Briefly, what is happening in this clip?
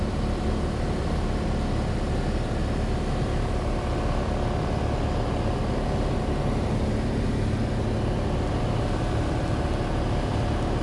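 A Cessna 182's piston engine and propeller droning steadily in flight, heard from inside the cabin.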